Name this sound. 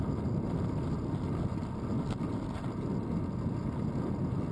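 wind noise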